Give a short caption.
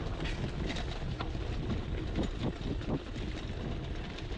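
Wind noise on the on-board camera's microphone as a gravel bike rolls over stone paving, with a constant clatter of small knocks and rattles from the tyres and bike on the stones.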